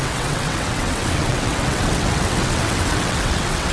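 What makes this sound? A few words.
thunderstorm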